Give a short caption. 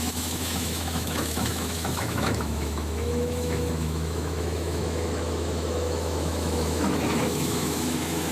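Kobelco hydraulic excavator's diesel engine running steadily under working load, a constant deep hum with a higher whine that comes and goes as the machine works. A few sharp knocks or cracks sound over it as the arm clears undergrowth.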